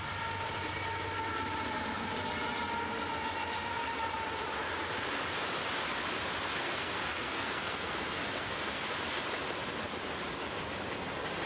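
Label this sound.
freight train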